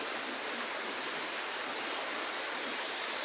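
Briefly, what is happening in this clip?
Steady rush of flowing river water, with a high, steady drone of insects over it.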